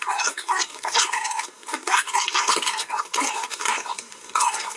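Thick slime being stirred with silicone spatulas in plastic tubs and worked by hand: short squeaks at irregular moments, roughly two a second, with sticky clicks in between.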